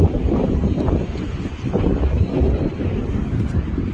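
Wind buffeting the microphone: a low, uneven rumble with no steady tone.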